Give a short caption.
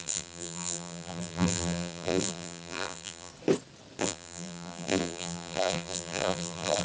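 Metal spoon clinking and scraping against a glass of ice cream, mixed with close-up eating and chewing sounds. Sharp clicks come at irregular intervals.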